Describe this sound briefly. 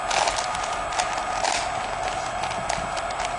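Plastic Rubik's cube being turned by hand, its layers clicking and clacking in a few short sharp clicks.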